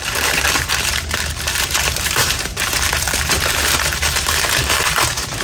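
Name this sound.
plastic bag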